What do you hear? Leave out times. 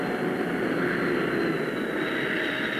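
Aircraft engines running: a steady noise with a thin, high whine above it.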